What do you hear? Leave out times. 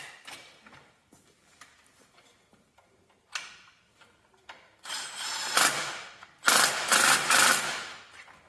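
Cordless power driver spinning a socket in several short bursts, running bolts in on a hydraulic valve bracket.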